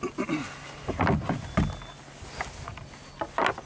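A few knocks and thuds as the parts of a Dobsonian telescope's rocker base are handled and set down: one about a second in, a duller thud a little later, and a sharp double knock near the end, the loudest.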